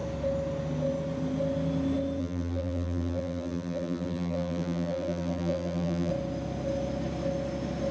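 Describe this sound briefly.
JR Kyushu KiHa 40 diesel railcar pulling away and running past at close range, its diesel engine working harder and louder as it gathers speed.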